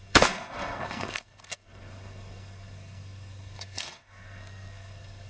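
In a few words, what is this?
shotgun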